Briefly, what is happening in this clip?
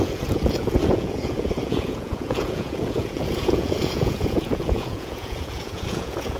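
Wind buffeting the microphone in gusts, a low rumble, over small sea waves sloshing against the rocks.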